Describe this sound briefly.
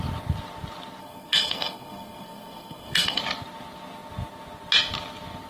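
A metal spoon stirring cut okra coated in gram flour and spices in a bowl, with a soft scraping and rustle and four sharp clinks of the spoon against the bowl.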